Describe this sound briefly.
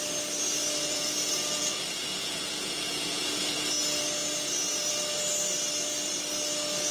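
Four-spindle CNC wood router running and carving a pattern into a wood panel: a steady spindle whine over the hiss of the dust extraction.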